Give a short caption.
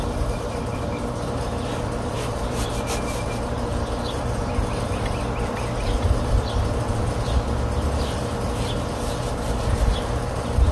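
Outdoor background of a steady low mechanical hum, like an engine or machine running.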